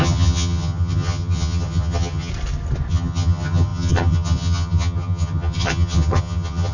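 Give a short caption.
Handling noise from masking work: scattered taps, clicks and crinkles of masking paper and plastic sheeting.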